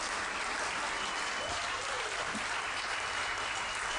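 Audience applauding, with a couple of long, steady, high whistles over the clapping.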